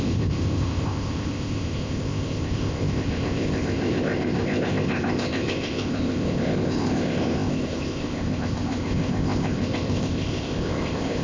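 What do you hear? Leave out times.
Freight cars of a welded-rail train, old steel gondolas fitted with rail racks, rolling past close by: a steady rumble of steel wheels on the rails with scattered clacks and clanks.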